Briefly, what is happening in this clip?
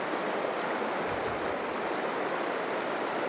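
Fast, shallow river water rushing and splashing over boulders in a riffle: a steady, even rush of white water.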